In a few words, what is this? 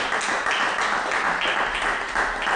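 applause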